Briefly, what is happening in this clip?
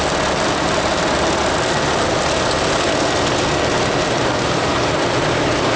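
Dewulf Kwatro self-propelled potato harvester running while it lifts potatoes: a loud, steady machine noise over a low engine drone.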